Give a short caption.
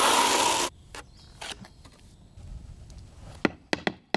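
A steel trowel scraping through mortar in a bucket and spreading it onto an aerated concrete block: a series of short scrapes.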